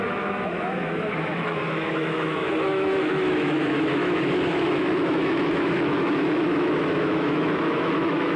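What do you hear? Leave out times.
A pack of Formula Ford 1600 racing cars, their four-cylinder Ford Kent engines at high revs, passing in a group, many engine notes overlapping and rising and falling in pitch.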